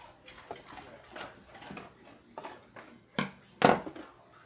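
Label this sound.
sewing machine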